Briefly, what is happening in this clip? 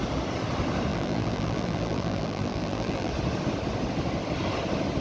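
Rough surf breaking and washing up a sand-and-pebble shore, with wind on the microphone.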